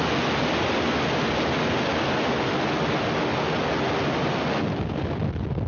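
Falcon 9 first stage's nine Merlin engines firing at liftoff: a loud, steady, dense rushing rumble. About four and a half seconds in, the sound turns duller as its upper range drops away.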